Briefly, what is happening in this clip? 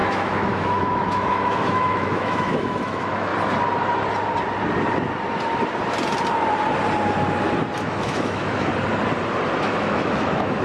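Yellow rail-mounted track-laying machine running on the newly laid rails: a loud, steady mechanical din with a low hum.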